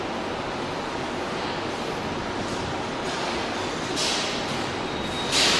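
Steady loud noise of a metro station's turnstile hall, with two hissing bursts: a short one about three and a half seconds in and a louder, longer one near the end.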